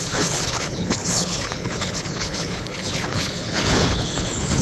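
Bird-video soundtrack played through a TV: outdoor ambience with scattered small-bird chirps. A couple of soft knocks near the end.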